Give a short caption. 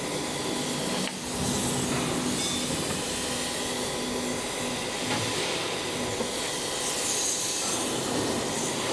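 Small 4-roll CNC hydraulic plate rolling machine running.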